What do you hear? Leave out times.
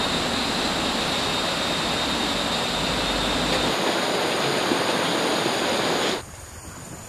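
Steady rushing outdoor ambience with a faint, even high-pitched whine.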